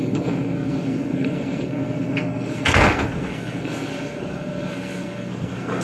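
Steady hum of a room air-conditioning unit blowing cold air, with one sudden loud thump about halfway through.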